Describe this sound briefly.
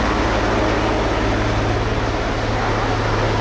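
Sikorsky VH-3D Sea King helicopter (Marine One) flying low past: steady, loud rotor chop over a constant turbine and rotor drone.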